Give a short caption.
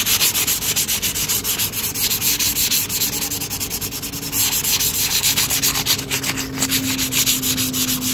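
Sandpaper rubbed back and forth in quick strokes along a forged steel knife blade made from plow parts, a hissing scrape.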